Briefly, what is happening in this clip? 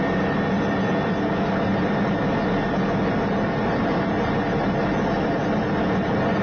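Steady engine and rotor drone heard from inside a helicopter cabin.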